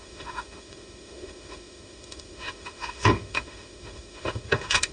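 Scattered sharp clicks and light taps of a small plastic battery connector plug being handled against its bracket in a sheet-metal battery housing. The loudest click comes about three seconds in, with a quick cluster of clicks near the end.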